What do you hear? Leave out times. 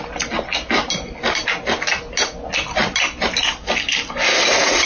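A man eating spicy ramyeon noodles in seaweed soup: wet chewing and frequent small clicks of chopsticks on a bowl.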